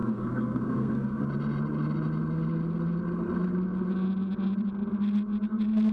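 A motor vehicle engine running in road traffic, its pitch climbing slowly and steadily as it gathers speed.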